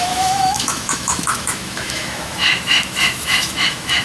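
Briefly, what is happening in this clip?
Chihuahua puppies at play.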